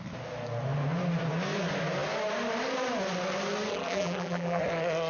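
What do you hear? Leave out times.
Rally cars passing at full speed, one after another: engines revving hard, the pitch climbing through each gear and dropping at every shift.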